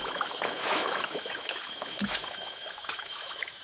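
Steady high-pitched drone of forest insects, over scattered clicks and light knocks from a baitcasting rod and reel being handled, cast and cranked. A single sharp click near the end is the loudest sound.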